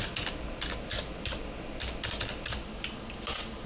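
Computer keyboard being typed on: a run of about a dozen quick, irregular key clicks, typing a short name ("dark gray") into a text field.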